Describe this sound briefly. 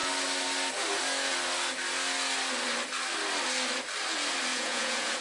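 Ryobi electric drill running flat out with a blunt bit grinding through the sheet-metal front fender, a loud, wavering metallic screech over the motor's whine.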